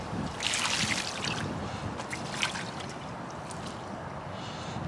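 Lake water poured from a bucket over a carp on a wet unhooking mat, with a splashing rush about a second in, then a few short wet slaps and drips.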